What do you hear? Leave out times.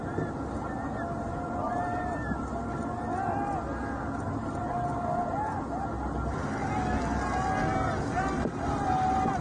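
People on a crowded dinghy shouting and screaming, with wavering, wailing voices over the steady rumble of boat engines and sea.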